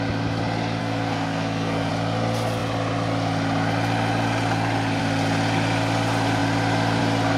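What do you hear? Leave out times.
Taral VST 818 compact tractor's engine running steadily under load as it pulls a plough through the soil.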